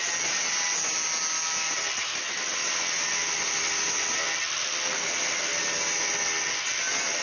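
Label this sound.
angle grinder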